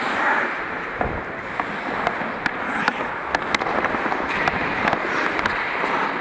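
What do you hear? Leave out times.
Ice hockey play: skate blades scraping and gliding on the ice, with frequent sharp clacks of sticks and puck, picked up close by a camera worn by a player.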